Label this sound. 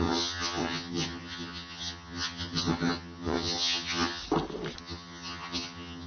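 paper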